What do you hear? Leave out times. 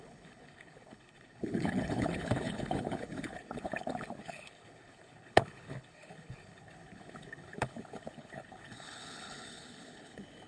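A scuba diver breathing through a regulator underwater.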